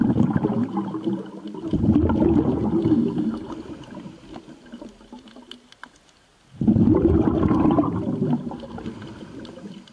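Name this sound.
scuba bubbles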